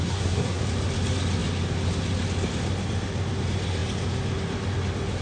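Long CSX freight train of covered hopper cars rolling slowly past below: a steady, even rolling noise of wheels on rails with a low hum.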